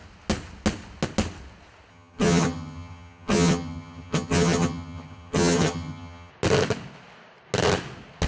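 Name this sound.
fireworks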